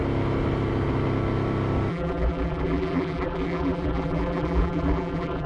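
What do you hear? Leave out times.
Vehicle engine running steadily, heard from on board while driving an off-road trail.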